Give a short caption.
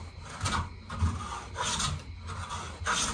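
A few sharp hammer taps on wood.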